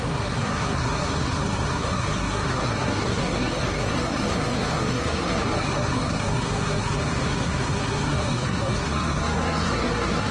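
Honda inverter generators running steadily. About nine and a half seconds in, the engine note steps up and holds higher as the Honda EU7000 takes over the whole load, about 4,000 to 5,600 watts, once the small Honda 2000 W unit is shut off.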